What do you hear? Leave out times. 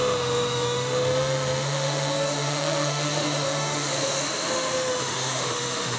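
Diesel pro stock pulling tractor at full throttle, pulling the weight-transfer sled.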